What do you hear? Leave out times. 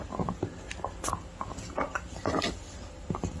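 Jack Russell terrier sniffing and rooting with its nose in a bedsheet, giving short breathy puffs among fabric rustles and small clicks.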